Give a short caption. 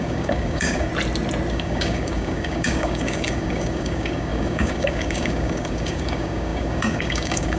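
Metal ladle clinking against a stainless steel soup pot and a ceramic bowl while beef-bone soup is ladled out, with drips and small splashes of broth.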